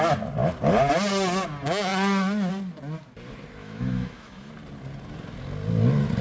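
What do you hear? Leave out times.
Enduro dirt bike engines revving hard and falling back again and again, with short quieter spells between the bursts of throttle.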